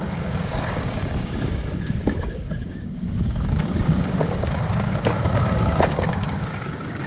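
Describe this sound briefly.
A 7¼-inch gauge miniature railway locomotive rolling slowly on steel rails, its wheels clicking now and then over a bolted fishplate joint.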